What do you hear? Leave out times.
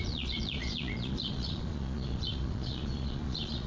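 Small songbirds chirping: many short, quick chirps repeated in runs, over a faint steady low hum.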